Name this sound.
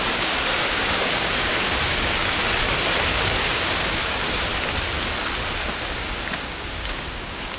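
waterfall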